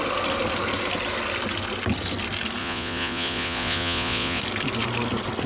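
Brastemp Clean BWC11 top-load washing machine filling for its second rinse: a steady gush of water pouring from the inlet into the drum. One sharp click about one and a half seconds in.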